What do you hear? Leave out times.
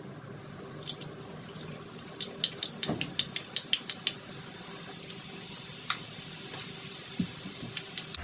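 Hot oil sizzling as drops of gram-flour batter fall through a slotted metal ladle and fry into boondi.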